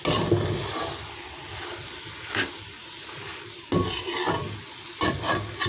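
Grated carrot halwa frying in oil in a metal pot, with a steady sizzle, while a slotted metal spatula stirs it and scrapes against the pot in several sharp clicks and scrapes. The mixture is drying out, with oil starting to separate.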